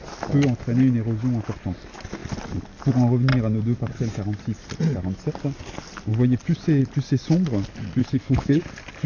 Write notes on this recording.
Mr Laurent DOMERGUE, conservateur au Parc Régional des Ballons des Vosges, présente le plan du martelage des parcelles 46 & 47 de la Réserve Naturelle du Grand Ventron.